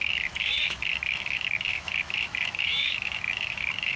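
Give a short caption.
Chorus of common eastern froglets (Crinia signifera) and eastern sign-bearing froglets (Crinia parainsignifera): a dense, unbroken stream of rapid chirping pulses.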